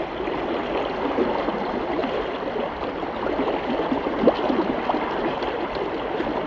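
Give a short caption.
River current rushing and splashing steadily around a wader's legs.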